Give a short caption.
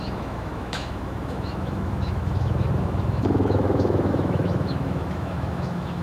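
Open-air outdoor ambience.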